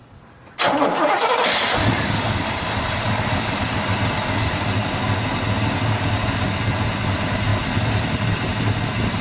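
1964 Pontiac GTO's 389 cubic-inch V8 with tri-power carburettors starting: a brief crank about a second in, the engine catches, then settles into a steady idle.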